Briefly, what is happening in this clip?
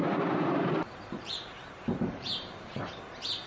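Loud, dense noise of a petrol station fire burning, broken by several sharp bangs.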